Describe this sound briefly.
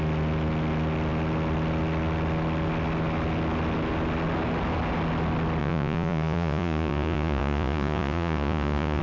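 A model airplane's motor and propeller run loud and steady, heard from the onboard camera.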